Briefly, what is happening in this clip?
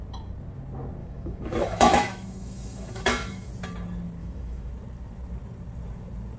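Metal spoon clinking and scraping against a frying pan while stirring tomatoes.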